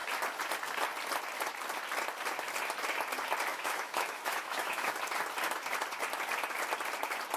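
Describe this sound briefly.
Audience giving a sustained standing ovation, many people clapping steadily for the whole stretch.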